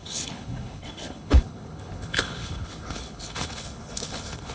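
Hands handling a spare-wheel subwoofer's plastic enclosure, rubbing and pressing adhesive anti-vibration pads onto it. There is one sharp knock about one and a half seconds in and a lighter click a little later.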